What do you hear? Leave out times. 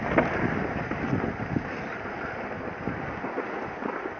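Downhill mountain bike rolling down a dry dirt trail, heard from a helmet-mounted camera: the tyres keep up a constant rough rush on the dirt, mixed with rattle from the bike.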